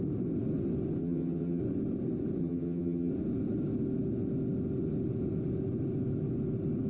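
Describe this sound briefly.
90mm electric ducted fan of an RC A-10 jet running at steady power, heard from an onboard cockpit camera as a constant hum with one steady tone over heavy airflow rush.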